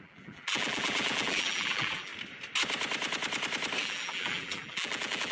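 M2 .50-caliber heavy machine gun firing three long, rapid bursts with only short breaks between them.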